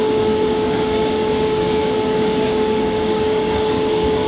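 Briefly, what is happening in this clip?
A steady hum holding one pitch over a background haze.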